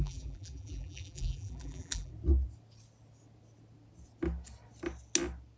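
Hands handling a Buck 133 folding pocketknife: rustling and scraping, then sharp metallic clicks as the blade is snapped shut about two seconds in and opened again about four to five seconds in, the sharpest click near the end.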